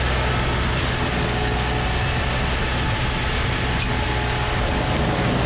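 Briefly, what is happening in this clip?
Green Climber LV600 remote-controlled slope mower's Kohler engine running hard, its mulching head spinning as it chews into brush and small trees.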